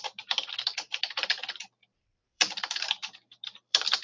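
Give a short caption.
Computer keyboard typing in quick bursts of key clicks, with short pauses between runs.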